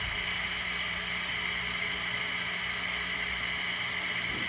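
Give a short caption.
Steady mechanical hum of a small motor: a low drone with a constant higher whine, unchanging throughout.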